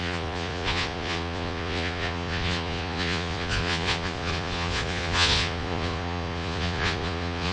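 Modelling balloons squeaking and rubbing in quick, irregular bursts as they are twisted and bent into a balloon hat, the loudest squeak a little past halfway. Under them runs the steady low hum of the train carriage.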